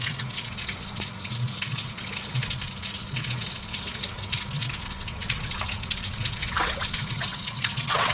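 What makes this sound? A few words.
splashing water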